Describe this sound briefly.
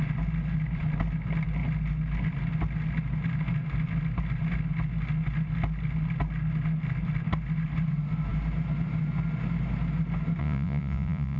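A light aircraft's piston engine and propeller running steadily at a constant pitch, heard from inside the cockpit.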